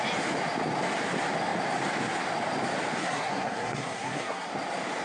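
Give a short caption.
Electric commuter trains running past: a green-striped JR Yamanote Line train rolling along the near track with a steady rumble.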